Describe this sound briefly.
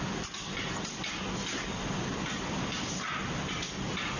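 One-shot chocolate depositing machine running: a steady hiss with irregular clacks and knocks from the depositor and moulds.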